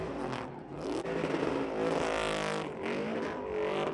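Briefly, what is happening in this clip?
Pickup truck engine revving hard, its pitch swinging up and down again and again, as the truck spins its rear tires in a smoky burnout.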